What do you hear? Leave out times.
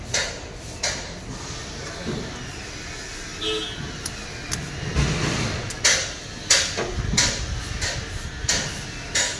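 Car A/C compressor's electromagnetic clutch clicking as its new coil is switched on and off with a lead from the battery.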